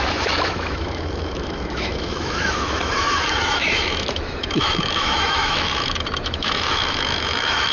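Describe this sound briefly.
Large spinning reel's drag ratcheting as a hooked sturgeon pulls line off it.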